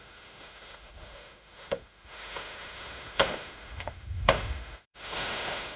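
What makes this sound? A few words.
chopping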